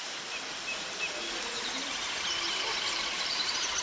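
Birds chirping and calling over a steady outdoor hiss, the calls growing busier about halfway through.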